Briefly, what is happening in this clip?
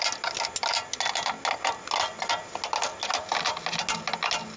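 Flush side cutters snipping the excess component leads off a tape deck's circuit board after soldering.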